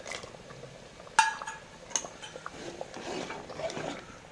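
A utensil clinks sharply against a metal cooking pot about one and a half seconds in, briefly ringing, with a lighter knock soon after. Then comes the uneven scraping and sloshing of payasam being stirred in the pot.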